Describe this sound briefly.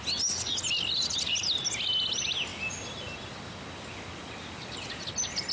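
Birds singing.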